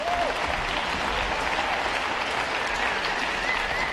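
Applause from a sparse audience echoing in a large sports hall, with a short voice right at the start and a wavering whistle near the end.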